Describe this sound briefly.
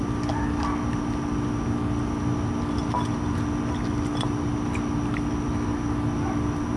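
Raccoon eating dry kibble from a bowl.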